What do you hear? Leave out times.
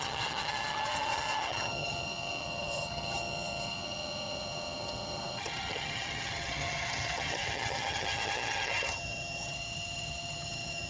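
Small electric drive motors and gearboxes of a 1/14-scale RC bulldozer whining as it pushes dirt, the pitch wavering with the load.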